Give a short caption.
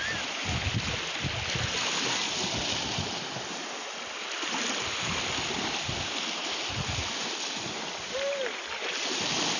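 Small waves of the Caspian Sea washing onto a sandy shore: a steady rush of surf.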